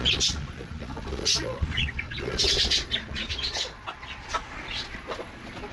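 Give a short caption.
Chickens clucking, with several short sharp rustling bursts.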